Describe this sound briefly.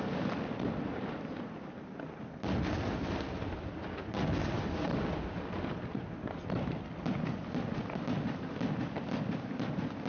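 Aerial firework shells bursting in quick succession.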